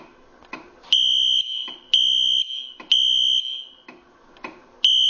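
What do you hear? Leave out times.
Wheelock Exceeder horn strobe sounding a fire alarm evacuation signal on its code-3 temporal tone: three high beeps, a pause.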